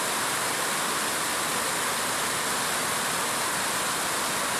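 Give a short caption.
Steady din of weaving-mill machinery, heard as a dense, even hiss with no breaks or distinct strokes.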